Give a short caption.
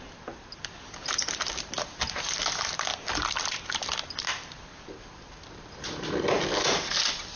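Yellow insulating tape being pulled off its roll and pressed down over the nickel strips of an 18650 cell pack, in several separate spells of tearing and crinkling.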